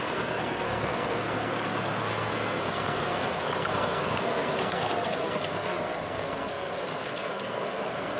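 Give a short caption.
Large diesel coach engine labouring up a steep, rough unpaved climb, its note wavering up and down in pitch, with the broad noise of tyres on loose gravel.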